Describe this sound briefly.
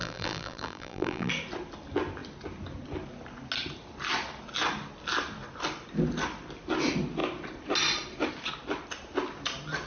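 A person chewing crunchy raw vegetables close to the microphone.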